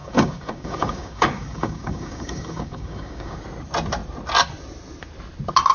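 Screwdriver backing out the screws that hold a classic Mustang's instrument cluster in its metal dash: a string of irregular small clicks, taps and scrapes of the tool and screws, with faint squeaks now and then.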